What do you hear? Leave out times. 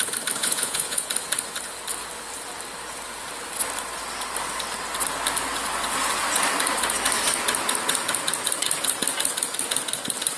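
Home-made drink-can Stirling engine running.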